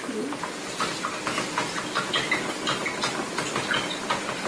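A stirring stick clicking against the sides of a clear plastic container as water is stirred, in rapid ticks about four or five a second over a steady hiss.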